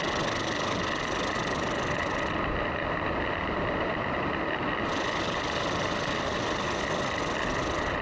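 Metal lathe running steadily, turning down the outside diameter of a 4WD actuator sensor body, with a constant high whine over its running noise. It stops abruptly near the end.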